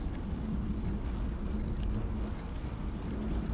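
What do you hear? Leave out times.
Riding noise on a moving bicycle: a steady rumble of wind and tyres on the path.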